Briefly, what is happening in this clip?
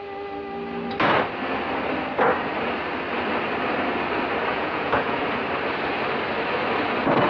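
Steady hiss of steam from laboratory apparatus, broken by sharp clanks and clinks of metal and glassware at irregular intervals.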